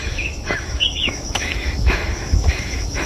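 Insects trilling steadily at a high pitch, with a few short bird chirps and soft footsteps about every half second.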